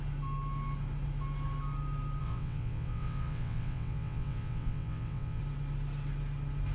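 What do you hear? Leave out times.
Heavy truck's diesel engine running steadily, with backup alarms beeping in trains of short even beeps.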